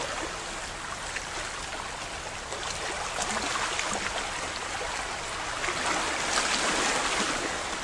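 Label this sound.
waves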